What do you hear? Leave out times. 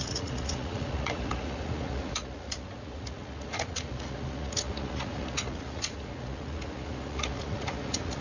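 Screwdriver backing screws out of the plastic base of an AT&T CL83213 cordless phone: scattered small clicks and taps of metal on screws and plastic housing, over a steady low rumble.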